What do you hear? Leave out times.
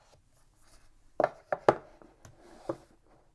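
Cardboard of an iPhone SE retail box being handled: soft rubbing and sliding of card.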